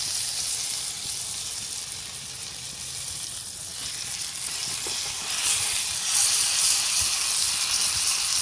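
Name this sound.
frying meat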